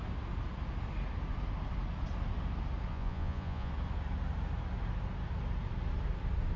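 Steady low rumble of vehicle traffic with no distinct events.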